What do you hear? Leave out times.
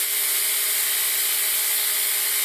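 Belt grinder running steadily, its abrasive belt grinding the bevels on a steel push-dagger blade held in a clamp jig against the platen.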